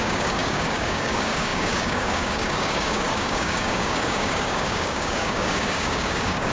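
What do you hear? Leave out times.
Steady rush of wind and running noise from a moving passenger train, heard from its open doorway.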